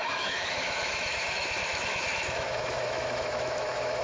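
Cummins Onan RV generator's petrol engine cranking on its starter with the start switch held, turning over loudly and steadily without settling into a clean run. It is a generator that will not start, and it doesn't sound good.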